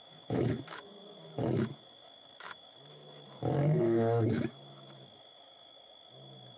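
Male lion roaring: short deep grunts about a second apart, then one longer, louder roar about three and a half seconds in, trailing off into a few soft, low grunts.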